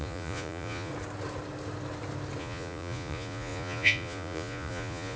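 Chopped vegetables being scraped off a steel plate with a spatula into a pot of cooking masala: quiet, soft rustling with faint ticks and one short, sharper scrape about three and a half seconds in, over a steady low hum.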